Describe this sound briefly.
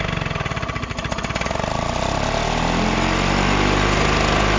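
Flymo L47 two-stroke hover mower engine running after a pull-start, its revs rising and falling unevenly.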